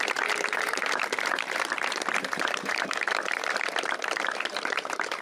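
Audience applauding: a crowd of many hands clapping irregularly.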